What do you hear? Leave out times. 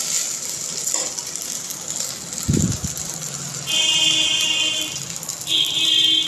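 Washed rice sizzling as it fries in ghee in a pressure cooker, with a metal spoon scraping and clinking against the pot as it is stirred.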